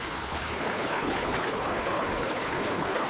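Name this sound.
stream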